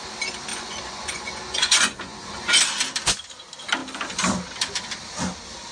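Steam locomotive No. 90, a 2-10-0 Decapod, standing and hissing, with several sharp metallic clanks and knocks.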